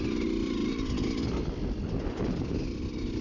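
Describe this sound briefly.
Dirt bike engine running close to the microphone, its pitch rising and falling several times as the throttle is worked.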